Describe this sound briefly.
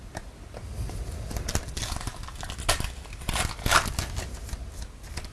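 Foil wrapper of a 2018 Stars & Stripes baseball card pack being torn open by hand.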